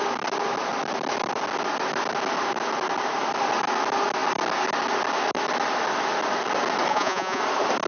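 Steady road noise heard inside a moving vehicle's cabin: tyre and wind noise with a faint, even engine drone underneath.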